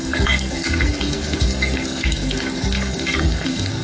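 Minced garlic frying in hot oil in a nonstick wok: a steady sizzle with crackling pops, and a wooden spatula stirring it. The garlic has just gone into the oil, the first step of the sauté. The sharpest pops come at the start and about half a second in.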